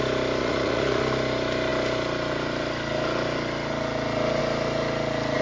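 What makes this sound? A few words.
ATV engine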